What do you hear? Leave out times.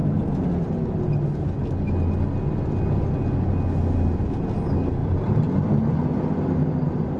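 Volvo B10BLE single-deck bus heard from inside the saloon, its engine running at a steady note under way.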